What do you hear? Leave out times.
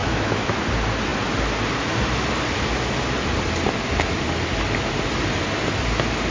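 Rocky mountain creek running over stones.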